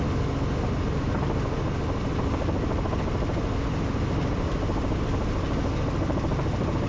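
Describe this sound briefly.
Helicopter engine and rotor running steadily: a loud, even drone with steady low tones.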